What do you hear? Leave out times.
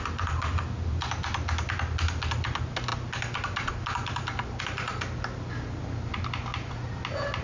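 Royal Kludge RK96 mechanical keyboard with brown switches and built-in dampener foam being typed on, with a dampened sound. It starts as fast two-handed typing.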